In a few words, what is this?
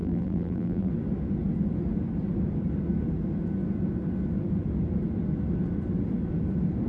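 airliner engines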